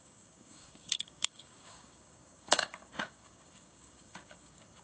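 Hard plastic clicks and clacks from a Trixie Poker Box 2 dog puzzle as a small dog noses at its lids and sliders for a treat: a few sharp knocks about a second in, the loudest just under three seconds in, then fainter ticks.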